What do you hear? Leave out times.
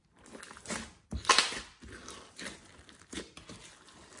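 Hands kneading and folding glossy slime mixed with sequins and glitter, making irregular sticky crinkling and crackling clicks.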